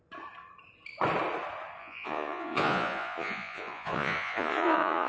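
Badminton rally: rackets striking the shuttlecock in a quick exchange, a series of sharp smacks starting about a second in, each echoing in the hall.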